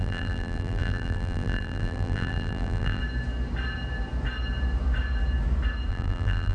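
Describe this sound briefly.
Amtrak GE P42DC diesel locomotive moving slowly past, its engine giving a low, steady drone.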